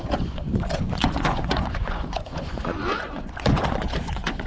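Dogs chewing and crunching pork rinds, with many irregular short crackles and clicks, over a steady low rumble.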